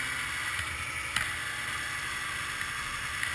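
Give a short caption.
Ski-Doo touring snowmobile engine running under way.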